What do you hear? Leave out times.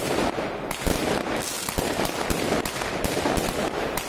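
A ground-lit firework battery (cake) fires a rapid, continuous string of shots and crackling bursts.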